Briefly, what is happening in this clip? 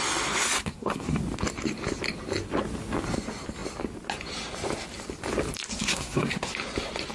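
Close-miked mukbang eating sounds: wet chewing, lip smacking and sharp mouth clicks as a man eats a creamy mille-crepe cake.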